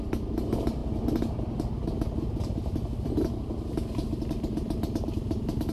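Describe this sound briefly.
Dirt bike engine running as it is ridden along a rough, rutted dirt trail, with frequent clattering knocks from the bike jolting over bumps.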